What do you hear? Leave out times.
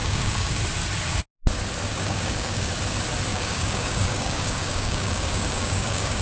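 Stir-fry sizzling steadily in a metal wok, with two brief gaps where the sound cuts out.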